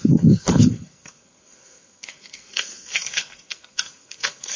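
Two dull bumps in the first second, then scattered light clicks and rattles from a plastic toy train and its track being handled.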